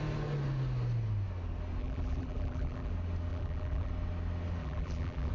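Car engine and road noise heard from inside the cabin while driving: a steady low drone, with the engine note dropping over the first second and a half before settling.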